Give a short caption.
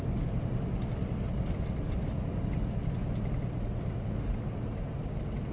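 Semi truck's diesel engine and road noise heard from inside the cab while driving on the highway.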